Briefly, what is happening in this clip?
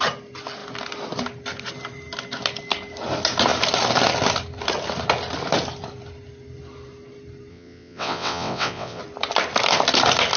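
Aluminium foil crinkling and crackling in hands as a charred foil parcel of baked fish is unwrapped, in several irregular stretches with short pauses between.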